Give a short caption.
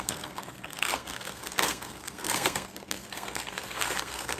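A shirt order's packaging being opened by hand: a steady run of crinkling and rustling.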